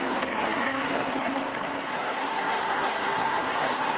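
Military Humvee's diesel V8 engine running close by under steady street noise, with a steady higher tone coming in about halfway through.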